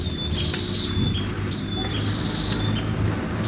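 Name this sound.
animal call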